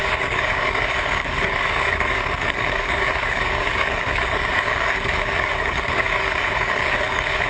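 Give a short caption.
Motorcycle cruising at steady highway speed, its engine running evenly under a constant rush of wind over the onboard microphone. The sound stays steady, with no gear changes or revving.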